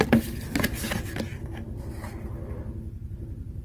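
A folded cardboard perfume-sample card handled in the fingers: a few short rustles and taps in the first second and a half, then only a faint steady low hum.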